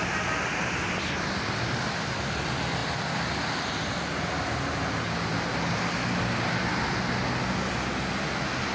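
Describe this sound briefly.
Road traffic on a rain-soaked road: a steady hiss of tyres on wet asphalt and falling rain, with passing engines making a low hum through much of it.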